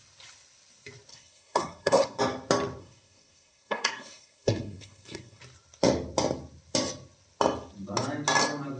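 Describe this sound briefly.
Slotted steel spatula scraping and knocking against a steel karahi as mutton liver is stir-fried, with irregular strokes, several in quick runs.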